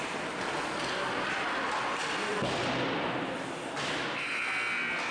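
Hockey practice on indoor ice: skate blades scraping, with sticks and pucks knocking in a steady clatter that echoes around the rink hall.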